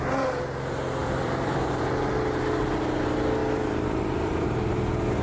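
Ford Mustang V8 engine and exhaust running at a steady cruise, with a low, even drone.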